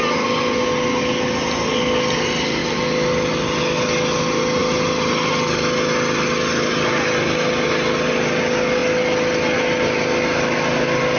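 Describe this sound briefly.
A steady mechanical drone made of several steady pitched tones, slowly growing a little louder.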